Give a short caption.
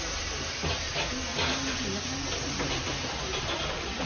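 Steady hiss of cooking at a row of portable gas burners under hopper pans, with batter steaming in the hot pans.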